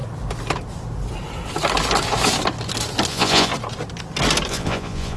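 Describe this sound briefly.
A paper bag rustling and crinkling in several bursts, with small clicks, as it is handled and items are taken out of it.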